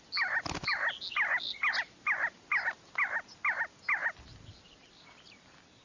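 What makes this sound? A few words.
partridge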